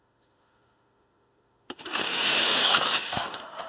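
After a quiet start, a sharp click about two seconds in, then die-cast toy cars rolling and rattling loudly down a plastic race track, with a knock a little later as the noise tails off.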